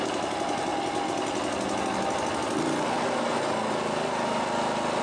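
WAKITA HPG2300is 2.3 kVA inverter generator's small petrol engine running steadily, with a brief shift in its engine note about two and a half seconds in.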